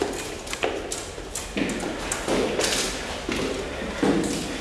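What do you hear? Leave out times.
A run of irregular thumps and knocks, with some indistinct voices, echoing in a large room.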